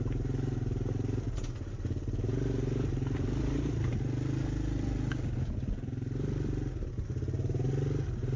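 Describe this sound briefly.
Honda Fat Cat three-wheeler's single-cylinder four-stroke engine running at a steady pace, with irregular rattles and knocks from the machine over the rough ground.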